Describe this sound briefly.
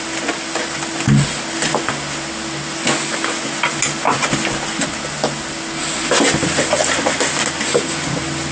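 Cats' claws scratching and scuffling on a rough doormat and carpet, with the mat rustling and dragging in irregular spells.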